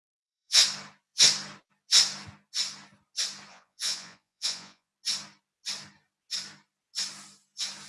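Sharp, forceful exhalations through the nose with one nostril held closed, pumped from the belly in Kapalabhati (skull-shining) breathing. They begin about half a second in and come evenly, about one and a half a second, growing gradually fainter.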